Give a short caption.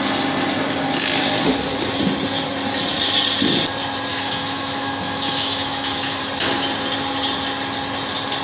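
Sharp metallic knocks and clanks from a cattle hoof-trimming crate, over a steady mechanical hum.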